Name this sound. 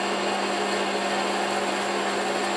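metal lathe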